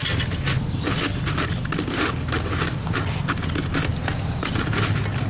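Lemongrass stalks being laid and shifted by hand on a bed of coarse salt in an aluminium pot: irregular light clicks, crunches and rustles.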